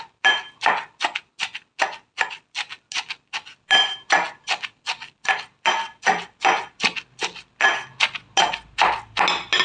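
A metal pestle pounding grated coconut and spices in a mortar to mix a coconut mallum, about three strikes a second, each with a short metallic ring. The pounding stops near the end.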